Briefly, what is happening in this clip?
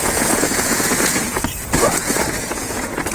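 Mountain bike tyres rolling fast over dry fallen leaves on a dirt trail, a continuous crackling rustle with occasional sharper knocks from the bike over bumps.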